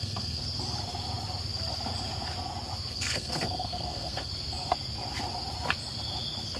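Steady high-pitched drone of insects, with a few sharp clicks or knocks.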